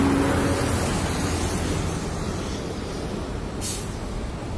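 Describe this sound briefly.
Diesel lorries and cars passing on a highway, their engines rising and falling as each goes by, over steady tyre and traffic noise.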